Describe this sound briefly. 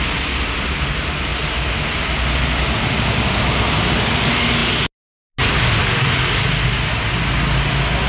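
Road traffic going by on wet asphalt: diesel trucks and cars passing with engine drone and tyre hiss, broken by three short gaps.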